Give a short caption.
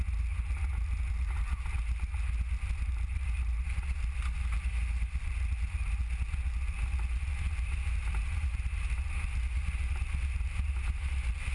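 Steady wind rush on the microphone and road rumble from a Mango velomobile riding at speed, heavy and deep, with a steady higher hiss over it.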